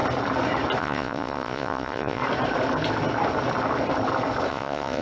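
A pot of githeri with rice bubbling at a steady boil, a dense crackle of small pops. The metal lid is lifted off at the start and set back on near the end.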